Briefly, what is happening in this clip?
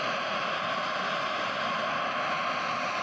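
Scale model MH-53 helicopter in flight, its JetCat PHT 3 turbine giving a steady high whine over the rotor noise.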